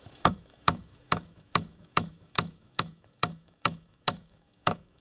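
A hammer driving a nail into a wooden board with quick, even blows, about two a second, a dozen strikes in all. The nail, slightly bent to begin with, goes in crooked.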